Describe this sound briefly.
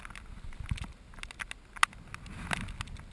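Handling noise while a fish is fought on rod and reel: irregular light clicks and rustles over a low rumble of wind and lapping water that swells now and then.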